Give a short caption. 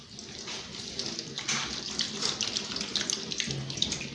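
Tap water running into a stainless steel sink while hands are rubbed under the stream to rinse off soap, with irregular splashing.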